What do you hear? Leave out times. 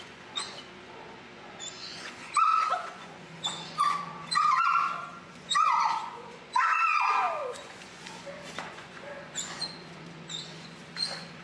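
Young shepherd puppy on a leash barking and yipping in quick, high-pitched bursts.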